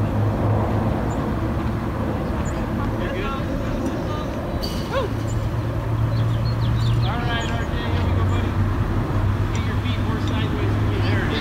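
Distant children's voices and calls carrying from a ball field over a low, steady hum. The sound drops away abruptly near the end.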